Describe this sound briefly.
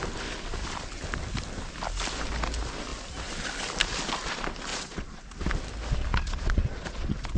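Footsteps crunching steadily along a dry sandy, grassy path.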